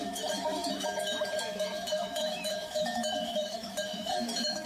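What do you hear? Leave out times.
Many bells worn by a walking flock of sheep clanking and ringing together in a continuous, dense jangle of overlapping tones.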